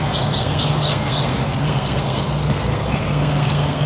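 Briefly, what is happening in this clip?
Dry rub shaken from a shaker bottle onto raw steaks: repeated quick rattling shakes, over a steady low hum.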